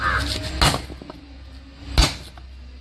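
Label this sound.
knocking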